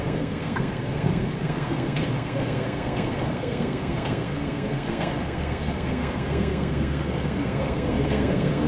Goppenstein, Umsteigen in Alpenbus in Richtung Lötschental
Umsteigen ins Lötschental, das Tal im sonnigen Wallis und mit dem besonderen Dialekt, wie Nebel alias Geifetsch, tönt schon nach Nebel nicht?
Ferden, Schweiz, 8 July 2011